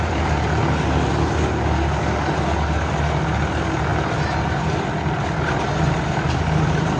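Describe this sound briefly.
Small electric drum concrete mixer running steadily, turning a batch of concrete with a low, even sound, with a few short scrapes over it.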